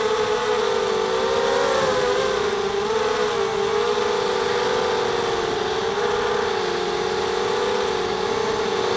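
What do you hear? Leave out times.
Four RCTimer 2300 kV brushless motors spinning 5x3 carbon-fibre propellers on a 250-size FPV quadcopter, heard through its onboard camera. A loud, steady whine whose pitch wavers up and down as the throttle changes in flight.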